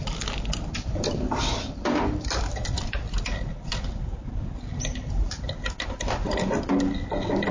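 Irregular clicks, taps and light rattles of equipment being handled close to the microphone, over a low steady hum.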